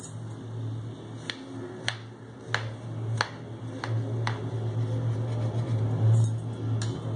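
Knife cutting through a soft banana cake on a ceramic plate, the blade clicking sharply against the plate about six times.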